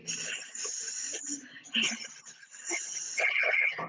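A drawn-out hissing 'sss', made twice with a short pause between: a person imitating a snake.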